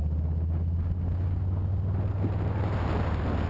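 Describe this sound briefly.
Motorcycle engine running at a steady cruise.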